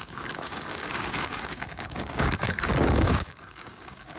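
Plastic mailer bag rustling and crinkling as it is handled and opened, with a louder, deeper rustle about three seconds in.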